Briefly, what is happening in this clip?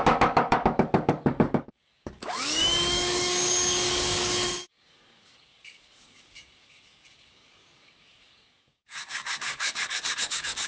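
Sandpaper rubbed by hand over a wooden saw handle in fast back-and-forth strokes, in several long runs.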